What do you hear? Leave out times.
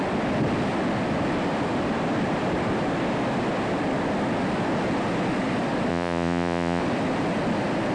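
Steady rush of Niagara Falls' falling water, with wind on the microphone.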